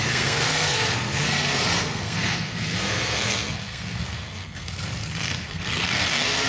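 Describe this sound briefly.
Demolition derby cars' engines running and revving together, with several sharp bangs of cars colliding.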